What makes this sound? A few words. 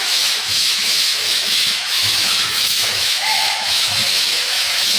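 chalkboard eraser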